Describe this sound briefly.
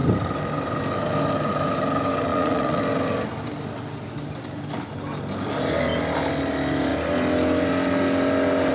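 Engine of a small Nile tourist boat running as the boat manoeuvres to the pier.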